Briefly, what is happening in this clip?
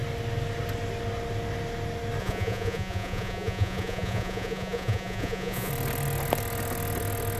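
Fuel system of a 1996 Buick Century 3.1 L V6 during an injector balance test: a steady hum while the fuel rail is pressurised.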